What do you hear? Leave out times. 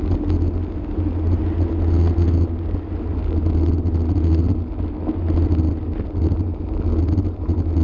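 Wind buffeting the microphone of a camera riding along on a road bike at race speed, a heavy low rumble over the hum of tyres on the path.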